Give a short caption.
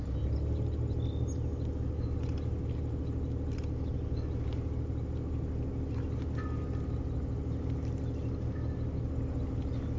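A motorboat's engine running steadily.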